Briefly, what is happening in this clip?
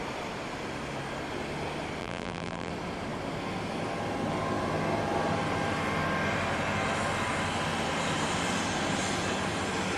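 Twin turbofan engines of a Flybe Embraer regional jet rolling along the runway.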